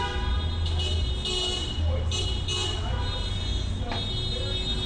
W Willie Nelson Blvd, Austin, TX, USA - Rent Strike Protest
Recorded w/ Sound Devices 633 and LOM Stereo USIs
Texas, United States of America